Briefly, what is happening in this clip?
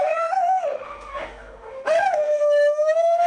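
Dogs howling.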